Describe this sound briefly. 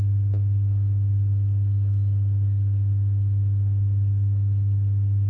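Loud, deep, steady hum that never changes.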